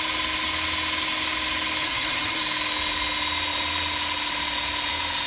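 Cordless drill running steadily, boring a hole through thick-walled aluminium tube held in a vise, with a steady whine.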